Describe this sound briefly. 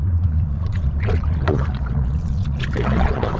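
Pirogue being worked through shallow marsh water: swishing and small splashes with scattered knocks and scrapes, over a steady low rumble.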